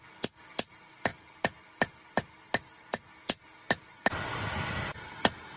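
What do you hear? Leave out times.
Hand hammer striking a red-hot steel knife blade on a small steel anvil block.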